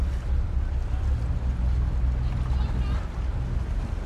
Mogán, Gran Canaria, on a pier